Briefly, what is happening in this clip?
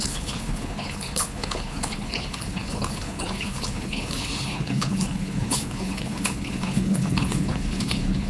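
Close-miked chewing of honey-glazed rotisserie chicken.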